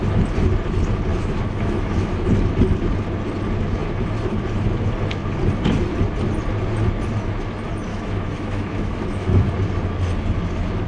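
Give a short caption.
Bicycle ride heard from a bike-mounted action camera: a steady rumble of tyres on the paved road, with frequent short rattles and knocks as the bike goes over bumps.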